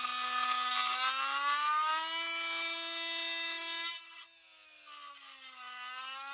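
Milwaukee M18 FUEL 2836 brushless oscillating multi-tool plunge-cutting into wood, a steady buzz from its oscillating blade. The pitch climbs about one and a half seconds in as it ramps up toward full speed under load in its auto mode, sags and falls around the middle, then climbs again near the end.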